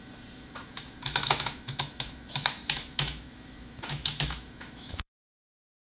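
Keys of a mechanical keyboard being typed in irregular runs of sharp clacks, starting about a second in and stopping abruptly a little after five seconds.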